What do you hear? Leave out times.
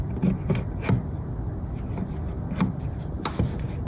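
Small clicks and knocks of a viewfinder being handled and seated onto a Rolleiflex SLX camera body, about eight irregular taps.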